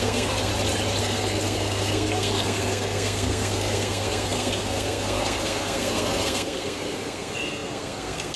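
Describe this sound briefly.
Live-seafood tank's water pump and circulating water.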